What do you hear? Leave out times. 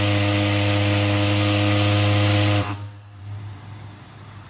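The William H. Donner's steam whistle blowing two long, loud blasts of a steady, deep tone with steam hiss.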